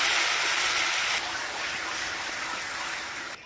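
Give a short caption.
Food sizzling loudly in hot oil in an aluminium kadai.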